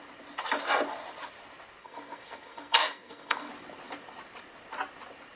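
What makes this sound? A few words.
sewing machine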